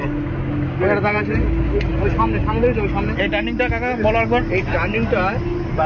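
A man talking over the steady low drone of a boat's engine running.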